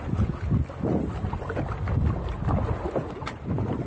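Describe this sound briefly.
Wind buffeting the microphone on a small open boat at sea.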